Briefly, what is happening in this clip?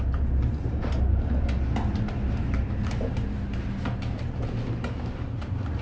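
Dachshund puppies' claws clicking and scratching irregularly against a plastic laundry tub as they scramble up its sides, over a steady low hum.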